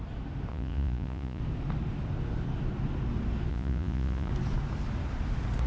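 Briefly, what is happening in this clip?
Street traffic: a steady hum of car engines and tyres on a nearby road.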